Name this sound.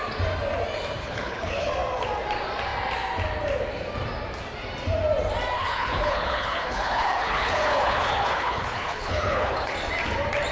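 basketball dribbling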